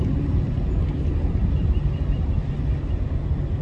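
Steady low rumble of a motorboat engine running out on the water, with a faint run of high peeps about two seconds in.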